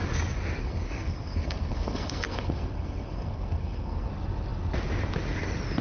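Cast with a baitcasting rod and reel: a faint high whine falling in pitch as line runs off the spool, then a single sharp click about two seconds in, over quiet outdoor background.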